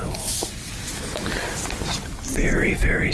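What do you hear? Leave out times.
Soft whispering very close to the microphone, broken by scattered small clicks and light handling sounds of a cloth tape measure.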